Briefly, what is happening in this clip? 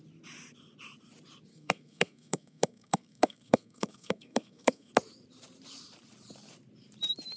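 Axe chopping into a tree trunk.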